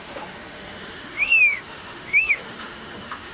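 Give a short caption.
A handful of clear, high whistled notes over a steady hiss.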